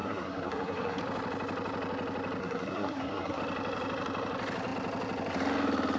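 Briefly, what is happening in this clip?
Yamaha XT660Z Ténéré's single-cylinder engine running while riding at a steady pace.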